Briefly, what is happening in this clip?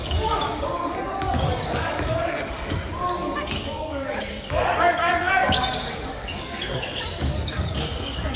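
Basketball being dribbled on a hardwood gym floor during a game, the ball's repeated bounces echoing in the hall, under the steady talk and shouts of spectators close by.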